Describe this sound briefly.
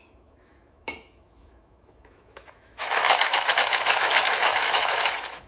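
Dry dog kibble rattling as it is scooped from a plastic storage bin and poured into a bowl, with one louder clatter.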